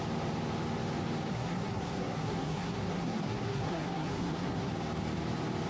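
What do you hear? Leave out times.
Cessna 172's piston engine and propeller droning steadily in flight, heard inside the cabin, a constant hum of several fixed tones over wind noise.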